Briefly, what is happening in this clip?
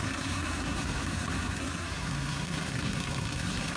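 A locomotive's steady low engine hum, holding a few fixed tones.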